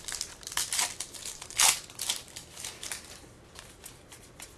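Hockey trading cards being flipped through by hand, with short rustles and crinkles of cards and foil pack wrappers; the loudest comes just under two seconds in, and the rustling thins out in the second half.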